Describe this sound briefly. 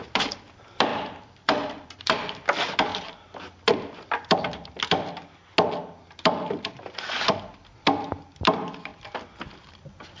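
Short axe chopping into a round log to cut a corner notch.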